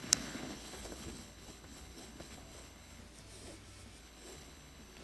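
Hands turning the dishwasher's water supply valve back on under the sink: two light clicks at the start, then soft rubbing and scraping, and one sharp click near the end.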